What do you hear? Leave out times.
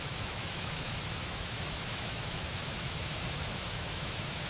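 Waterfall swollen with heavy rain: a loud, steady rush of falling and churning water.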